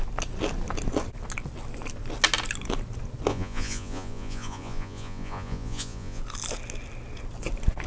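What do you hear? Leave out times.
Close-miked chewing and crunching of waffle fries, with many short crackles and wet mouth clicks over a steady low hum.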